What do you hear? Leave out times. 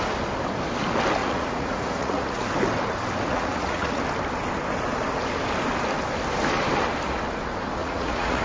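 Ocean surf: a steady wash of waves.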